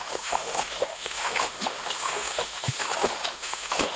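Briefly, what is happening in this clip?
Footsteps wading through a wet rice paddy: irregular small splashes and the swish of rice plants against the legs.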